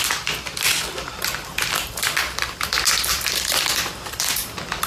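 Plastic wrapper of a single-serve Goriorio cream sandwich biscuit packet crinkling as it is handled and pulled open, a string of irregular crackles.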